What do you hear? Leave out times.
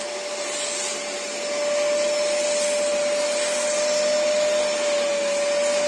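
Vacuum motor running steadily, with a strong high hum and a rush of air, as a hand-held upholstery nozzle is drawn across a mattress to suck out dirt.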